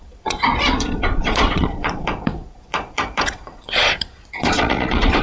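Zebra finches moving about a wire cage: irregular soft clicks, taps and scratches from feet and beaks on the wire grate and perches.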